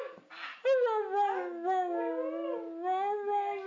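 Siberian husky howling: a cry trailing off at the start, then about a second in one long howl that slides down in pitch and is held, with a second howling voice weaving over it.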